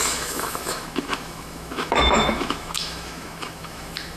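A small ceramic dish set down on a table with a ringing clink about two seconds in, followed by a few lighter clicks of chopsticks.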